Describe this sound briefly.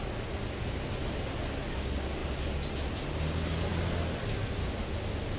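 Heavy rain falling steadily, a dense hiss with an uneven low rumble underneath.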